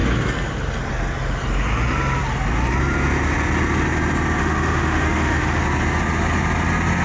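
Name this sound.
tractor engine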